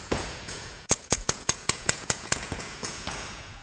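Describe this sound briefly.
Paintball markers firing: sharp pops in uneven strings.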